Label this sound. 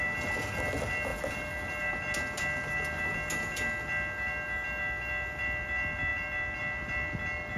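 train horn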